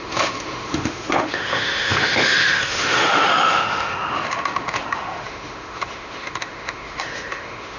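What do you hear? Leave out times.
Small hand tools, a screwdriver and needle-nose pliers, clicking and tapping against the plastic and metal knob fittings on top of a Baofeng UV-5R handheld radio, irregularly.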